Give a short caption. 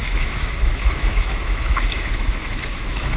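Kayak paddling heard faint and muffled through a sealed action-camera housing: light water splashes and drips from the paddle over a steady low rumble.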